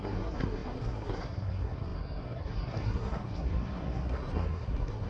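Yamaha Ray ZR 125 scooter being ridden: a steady low engine hum under road and wind noise.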